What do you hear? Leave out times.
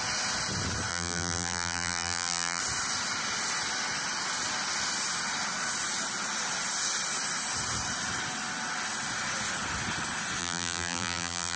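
US Coast Guard MH-65 Dolphin helicopter running on the runway with its rotor turning: a steady high turbine whine over loud rotor and engine noise.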